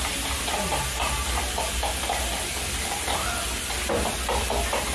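A utensil whisking eggs and milk in a plastic measuring cup: a run of quick, irregular taps and scrapes against the cup, heavier about four seconds in. A steady hiss runs behind it.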